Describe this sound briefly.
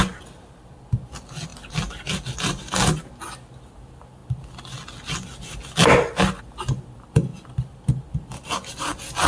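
A kitchen knife slicing raw supersweet corn kernels off the cob on a wooden cutting board: repeated scraping strokes down the ear, with the blade now and then knocking sharply on the board.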